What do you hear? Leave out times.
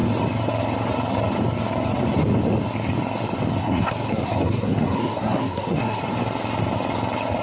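An engine drones steadily, with a few faint knocks over it.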